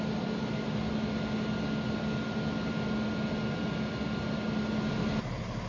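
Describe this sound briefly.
Cummins ISL9 diesel of a Freightliner 108SD truck idling steadily.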